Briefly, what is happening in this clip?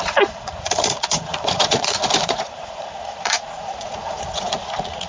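Amstrad CPC464 keyboard and plastic case being taken apart by hand: a screwdriver working small screws out of the keyboard's metal backplate.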